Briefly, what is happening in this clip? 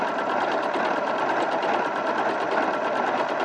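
Janome DC4030 sewing machine running at a steady speed, sewing an overcast stitch along a fabric edge.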